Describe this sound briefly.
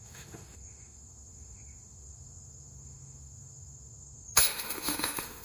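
Steady chirring of crickets or other insects.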